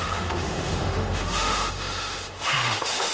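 A man's sharp, noisy gasping breaths, several in a row with a cluster near the end, as he is grabbed and held from behind, over a low steady rumble.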